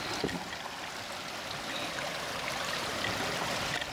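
Water running steadily through a drainage channel blocked by a beaver dam, an even rush with small trickling clicks and splashes. It cuts off abruptly about three and a half seconds in.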